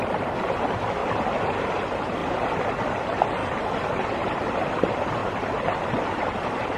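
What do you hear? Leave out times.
Small creek flowing.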